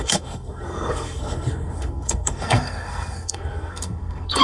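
A campervan window blind is drawn shut with a brief swish and clicks into place, followed by a few light handling clicks. Near the end, a MaxxAir roof vent fan starts up with a steady rushing hiss.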